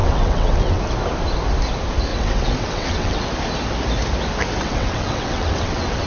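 Outdoor ambience: wind rumbling on the microphone, with faint, scattered chirps of small birds.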